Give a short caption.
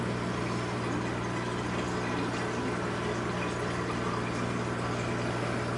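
Saltwater reef aquarium's water circulation running: a steady low pump hum under a constant rush and trickle of moving water.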